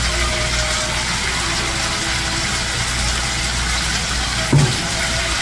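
Pork chops sizzling steadily in a frying pan in a soy, oyster-sauce and rum glaze. A single sharp knock about four and a half seconds in.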